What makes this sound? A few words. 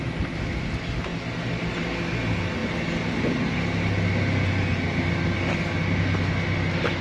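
engine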